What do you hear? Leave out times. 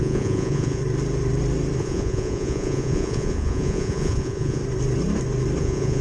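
Adventure motorcycle engine running steadily while riding a trail, its pitch stepping up and down a little now and then with the throttle.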